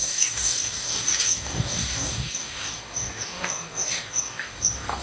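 A high, thin animal call, held steady for about three seconds and then broken into short pulses, about three a second, stopping shortly before the end, with a few faint clicks alongside.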